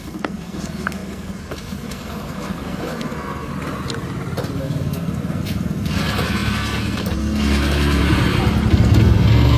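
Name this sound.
motorcycle engine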